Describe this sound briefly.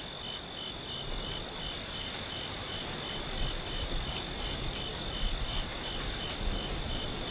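Crickets chirping in a steady, even rhythm.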